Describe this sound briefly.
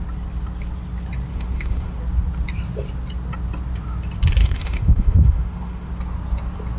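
Mourning doves pecking seed on a wooden feeder platform: scattered light taps and clicks over a steady low rumble.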